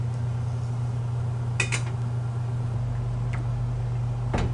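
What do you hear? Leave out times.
Steel griddle pan being handled on a gas stove: two sharp metal knocks as it is turned over and worked with tongs.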